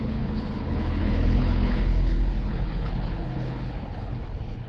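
A motor vehicle's engine going by, a low rumble that swells about a second in and then fades away.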